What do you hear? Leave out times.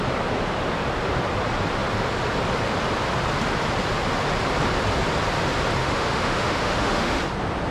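Rushing water of a canyon river and waterfall: a steady, loud hiss, with a faint low hum under it for the first two-thirds.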